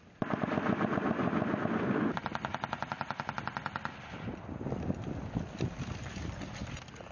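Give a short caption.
Automatic machine-gun fire.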